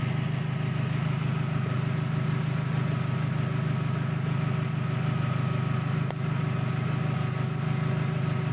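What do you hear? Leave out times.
Toyota Camry's 2.2-litre four-cylinder engine, fitted with a heat-wrapped exhaust header, idling steadily and loudly at an even, unchanging speed.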